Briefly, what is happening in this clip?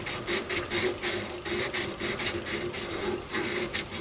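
Sandpaper wrapped on a rod being stroked quickly back and forth by hand against the steel throat and feed ramp of a .45 1911 barrel, a dry rapid rasping. It is polishing out tool marks and scratches.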